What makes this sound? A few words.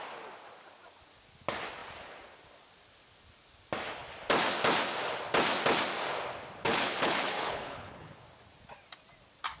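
rifle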